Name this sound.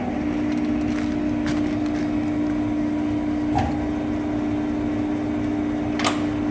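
lathe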